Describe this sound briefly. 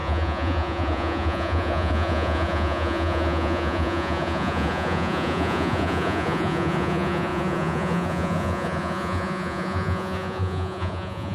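Case IH Puma 140 tractor's diesel engine running steadily under load while pulling a disc harrow.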